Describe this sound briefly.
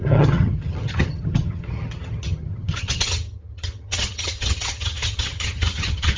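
Ratchet strap buckle being cranked to tighten the polyester webbing: its pawl clicks rapidly in two long runs.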